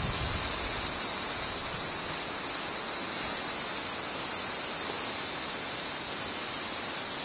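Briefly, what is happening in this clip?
A dense chorus of cicadas singing as one steady, unbroken high-pitched drone.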